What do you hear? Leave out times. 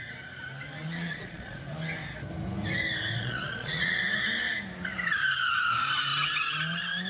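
Opel Astra hatchback driven hard around a cone course: the engine revs up and down with the gear changes while the tyres squeal through the turns.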